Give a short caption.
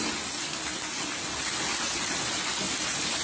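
A hailstorm pelting down steadily, a dense downpour of rain and hail with many scattered, sharper strikes of stones hitting the ground and surfaces.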